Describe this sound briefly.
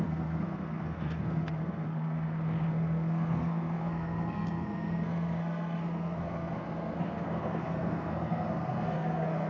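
Steady road noise inside a car's cabin at freeway speed: a constant low engine and drivetrain hum under tyre and wind noise.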